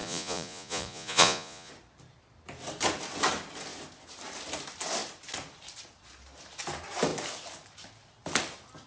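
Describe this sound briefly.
A knife sawing and cutting through a corrugated cardboard box, with irregular scraping and rustling of the cardboard and a few sharp knocks as the box is handled and flattened on the floor.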